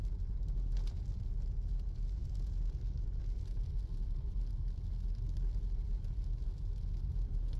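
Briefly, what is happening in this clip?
Car cabin noise while driving on a wet road: a steady low rumble of engine and tyres.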